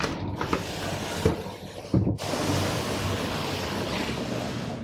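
Cardboard box being handled with a few knocks, then pushed across a tile floor: a steady scraping hiss from about halfway through.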